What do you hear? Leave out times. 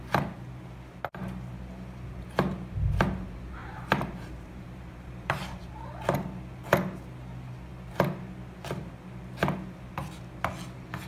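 Kitchen knife chopping tomatoes on a wooden cutting board.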